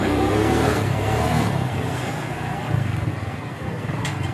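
Small motorcycle engine running as the bike rides up the street toward the listener, a steady low rumble with its engine note shifting in the first second.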